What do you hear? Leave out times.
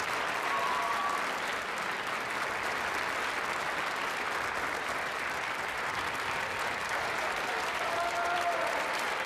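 Concert-hall audience applauding steadily after a performance.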